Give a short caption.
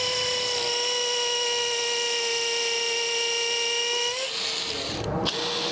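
Cordless hammer drill running in hammer-drill mode, a steady high motor whine.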